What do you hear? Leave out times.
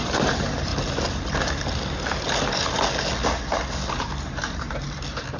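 Paper mailer and plastic wrapping being handled and pulled open by hand: rustling and crinkling with scattered clicks.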